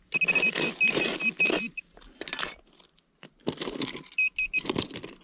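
A small pocket shovel scraping and clinking in stony desert soil while the dig is worked. Over it, a metal detector's high beep pulses rapidly through the first two seconds and again briefly near the end, signalling metal in the hole.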